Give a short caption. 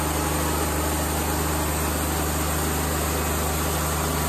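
Wood-Mizer LT40 Wide portable band sawmill running steadily as its band blade saws lengthwise through an American beech log.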